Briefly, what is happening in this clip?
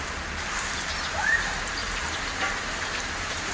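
Steady hiss of falling rain with scattered light ticks, and a few brief chirps above it.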